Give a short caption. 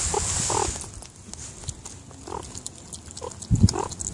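Meerkats feeding, giving many short squeaks and grunts while they eat, with rustling and rumbling handling noise in between.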